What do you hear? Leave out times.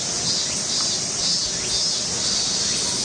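Cicadas shrilling in a steady, high chorus with a fast pulsing texture.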